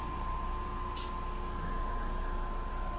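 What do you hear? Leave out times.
Steady low rumble of a city bus heard from inside the passenger cabin.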